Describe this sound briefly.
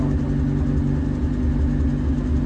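Mazda 13B bridgeport turbo rotary engine idling steadily.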